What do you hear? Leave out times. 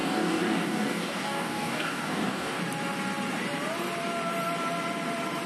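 Railway track-recording car (KUJR) running its engine as it moves slowly past.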